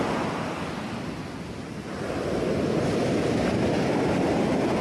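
Ocean surf, a steady wash of breaking waves. It eases off about one and a half seconds in, then grows louder again as the next wave comes in.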